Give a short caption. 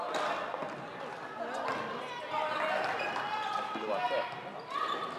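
Sounds of an indoor floorball game: players calling and shouting to each other across the court, with sharp clicks and knocks of sticks and ball on the court.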